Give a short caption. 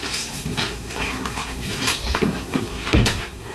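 Chewing a mouthful of cheeseburger: irregular smacking mouth sounds.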